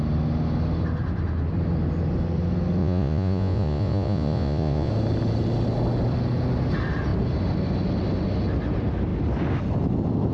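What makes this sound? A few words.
car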